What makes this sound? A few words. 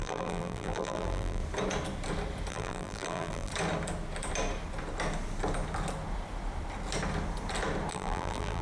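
door lock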